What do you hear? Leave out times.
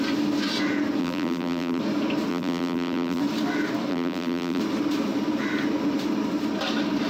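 Pakoras deep-frying in a wok of hot oil: a steady sizzling rush.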